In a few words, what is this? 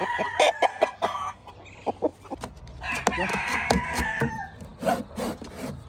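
rooster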